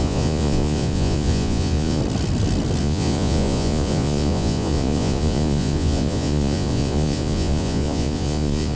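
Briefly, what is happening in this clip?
Steady wind rumble on a bike-mounted camera's microphone from a bicycle riding at about 16 mph on a wet road, mixed with the hiss of the tyres on the wet pavement.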